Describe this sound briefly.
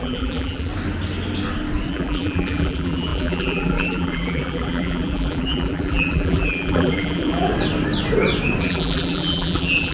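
Small birds chirping and twittering.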